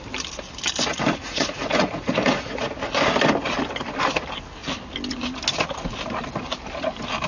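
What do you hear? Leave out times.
Close-miked eating: chewing and crunching of a crispy chicken burger and salad, with irregular small clicks and crackles from a fork in a paperboard box and the burger's paper wrapper.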